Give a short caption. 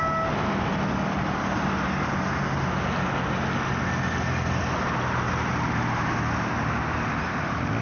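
Road traffic on a busy road: cars and motorbikes passing, engines humming and revving.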